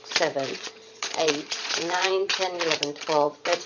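Crinkling of plastic snack wrappers as individually wrapped wafers are picked through by hand. A person's voice runs over it in drawn-out stretches.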